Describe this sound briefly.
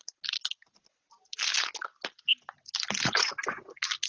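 Fortune cookie being unwrapped and cracked open close to the microphone: crinkling and crunching in irregular short bursts.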